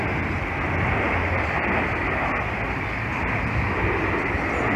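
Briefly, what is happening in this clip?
Formation of Canadair CT-114 Tutor jets, each with a single turbojet, passing overhead.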